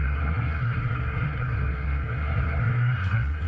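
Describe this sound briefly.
Yamaha YXZ1000R side-by-side's three-cylinder engine running under load through thick mud in four-wheel drive, heard from inside the cab. The engine note shifts up and down.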